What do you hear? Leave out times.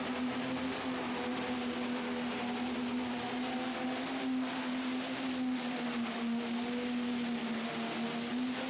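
Ford pulling tractor's engine running at full throttle under load as it pulls a weight-transfer sled down the track.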